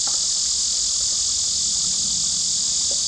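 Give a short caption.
Dense chorus of crickets and other insects.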